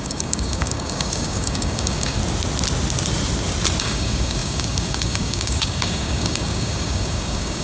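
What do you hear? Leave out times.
Wood campfire crackling.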